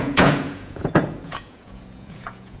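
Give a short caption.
Steel-headed hammer striking old rear brake pads to drive them out of a rusty cast caliper bracket.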